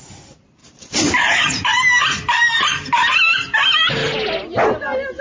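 An animal crying out in a run of about five loud, harsh calls in quick succession, starting about a second in, followed by a sharp thump near the end.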